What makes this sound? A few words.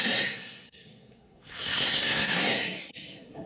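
power wrench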